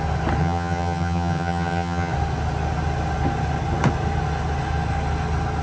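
Food steamer running with a steady low rumble of boiling water, and a single sharp knock about four seconds in as its plastic lid is set back on.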